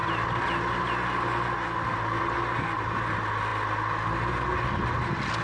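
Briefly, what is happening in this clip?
Kubota M6040SU tractor's diesel engine running steadily under load, pulling a disc plough through the soil.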